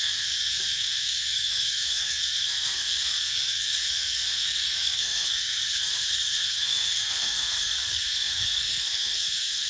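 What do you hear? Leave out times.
A steady, high-pitched insect chorus drones without a break, with a low rumble underneath.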